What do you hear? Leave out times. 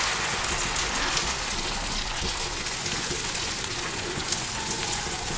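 Moong dal and sabudana dosa batter sizzling on a hot tawa as a ladle spreads it into a thin round. The sizzle is loudest just after the pour and eases off.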